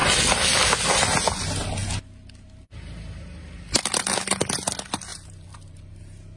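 A car tyre rolls over paper boxes of popcorn with dense crunching and crackling for about two seconds. About three and a half seconds in, a tyre crushes a cluster of small soda cans in a quick run of sharp cracks and crunches. A steady low engine hum runs underneath.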